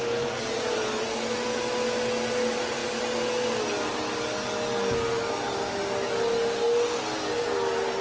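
Bagless upright vacuum cleaner running steadily on carpet, a constant motor hum that shifts slightly in pitch now and then, with a brief louder swell near the end.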